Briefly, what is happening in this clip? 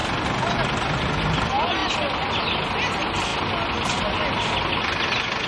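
Truck engine idling steadily under city-square noise, with indistinct voices.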